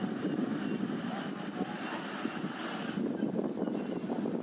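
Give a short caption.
Street traffic: vehicle engines running on the road below, with a steady rumble and voices mixed in.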